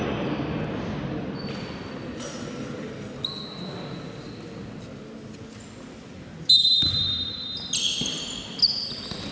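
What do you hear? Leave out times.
Sounds of an indoor basketball game echoing in a large sports hall: players' voices and sneakers on the court.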